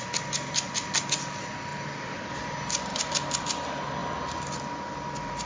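Runs of light, sharp clicks from a small hand tool being worked on the phone's parts: a quick run of about six clicks a second at first, a shorter run a couple of seconds later and a few more near the end, over a faint steady high tone.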